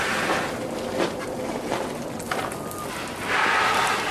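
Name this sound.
watering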